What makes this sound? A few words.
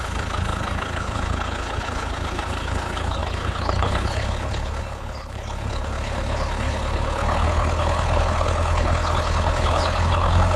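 tractor engine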